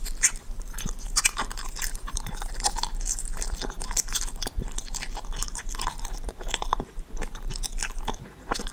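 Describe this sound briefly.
Close-miked chewing of a purple gummy ball candy.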